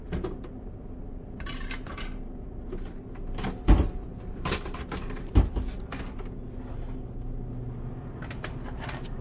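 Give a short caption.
Plastic parts inside an Ice-O-Matic undercounter ice machine being handled and shifted: a run of clicks, knocks and rattles.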